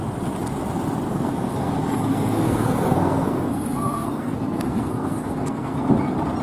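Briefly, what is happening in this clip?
Heavy diesel lorries running slowly past over a rough, muddy road, engines and tyres steady.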